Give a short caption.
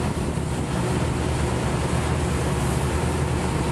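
A tugboat's engines running steadily underway: a loud, constant low drone with a steady hum.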